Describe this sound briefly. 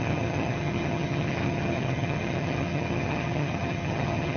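John Deere 997 zero-turn mower's diesel engine running steadily as the mower drives.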